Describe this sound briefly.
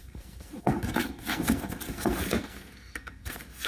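Cardboard box flaps being pulled open and handled: irregular rustling and scraping of cardboard.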